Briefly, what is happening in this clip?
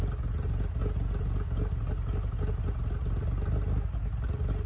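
1994 Dodge Stealth R/T Twin Turbo's twin-turbo V6 cold-starting through a Tanabe Hyper Medallion Touring cat-back exhaust.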